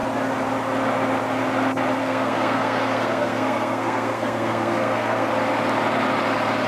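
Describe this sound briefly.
Green John Deere farm tractor's engine running steadily under load while pulling a weight sled down a dirt track.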